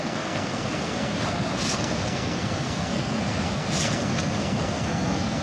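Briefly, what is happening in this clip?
Steady surf washing over the wet sand.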